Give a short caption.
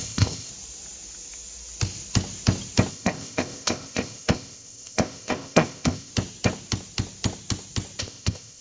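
Ball-peen hammer striking a roll pin punch, driving a long roll pin into a Detroit Diesel 6V92 turbo boost modulator.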